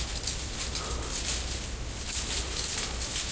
Simulation of leaves rustling. I needed a sound that didn't also include the wind/breeze because I prefer to layer different elements. When I found a dead plant in the basement of my apartment building, I took the opportunity to record some light rustling sounds.
Recorded on May 04, 2021.
Edited on May 09, 2021 to merge the best of the raw recording - there are gaps between each segment.
Zoom h4n Pro with the on-board X-Y mic.
bush, foliage, grass, leaf, leaves, rustle, rustling, tree, trees